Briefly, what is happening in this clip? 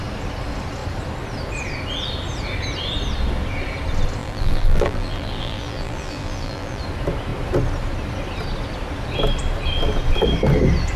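Small birds calling and singing in a dawn chorus, with short high chirps and trills throughout. About five sharp knocks or taps are spread through it.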